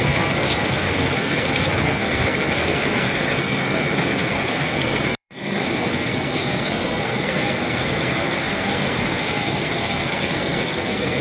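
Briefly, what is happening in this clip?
Heavy metal-turning lathe running steadily, a continuous mechanical rumble and rattle.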